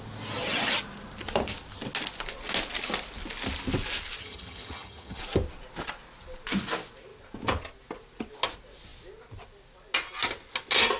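Shrink wrap on a trading-card box being slit and torn, then the cardboard box and the metal tin inside being handled: a run of short knocks, taps and scrapes, with a louder burst of rustling and clicks about ten and a half seconds in.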